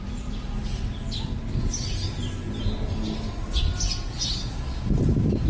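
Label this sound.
bird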